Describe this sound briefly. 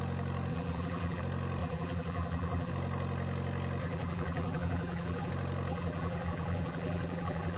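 Ford Ka's four-cylinder petrol engine, newly fitted with a KO3 turbo, idling steadily just after starting, with no exhaust pipe on the turbo outlet. This is its first run after the turbo conversion.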